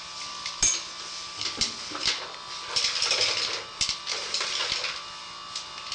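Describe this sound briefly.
Sewer inspection camera rig working inside a cast iron drain line: a steady electrical hum, with scattered clicks and knocks and short scraping, hissing stretches as the push cable and camera head move through the pipe.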